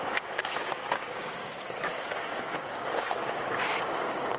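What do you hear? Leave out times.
Skateboard wheels rolling steadily over rough concrete, with a scatter of sharp clacks as the board's deck and tail hit the ground.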